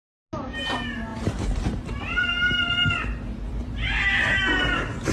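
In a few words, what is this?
cat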